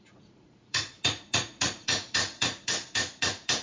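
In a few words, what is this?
hammer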